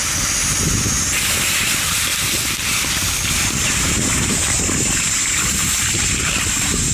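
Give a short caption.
Water pouring into a large steel wok, splashing onto the meat as the wok fills.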